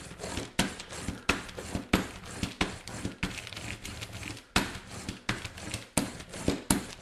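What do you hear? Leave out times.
Rubber brayer roller rolled back and forth over a plastic sheet laid on image transfer paper, the plastic crinkling with irregular sharp clicks and crackles. This presses the transfer paper down into the acrylic gel medium for full contact.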